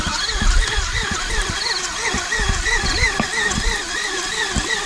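A steady pulsing animal call repeating about four times a second, over a low rumble.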